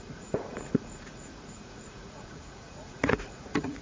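Insects chirping in the eclipse darkness: a faint, even pulsing high chirp, about three a second. A few sharp clicks and knocks break in, the loudest twice near the start and about three seconds in.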